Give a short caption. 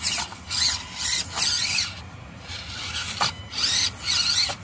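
Axial SCX24 1:24-scale RC rock crawler's electric motor and gears whirring in short, high-pitched bursts as the throttle is blipped to creep it over rocks.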